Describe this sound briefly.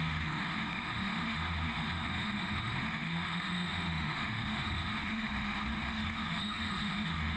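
Quadcopter's electric motors and propellers whirring loudly, heard from the onboard camera, with a pitch that keeps rising and falling.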